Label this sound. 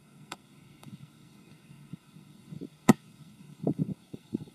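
football catch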